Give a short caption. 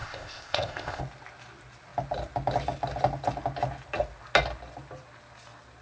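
Wooden spoon stirring and scraping thick melted gummy candy in a small stainless steel pot, knocking against the pot in irregular clusters of clacks, over a steady low hum.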